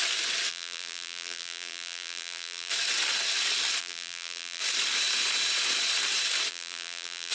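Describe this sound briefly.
Lego Technic model train mechanism running: electric motors and plastic gears making a dense, steady clicking rattle with a thin, high, steady whine.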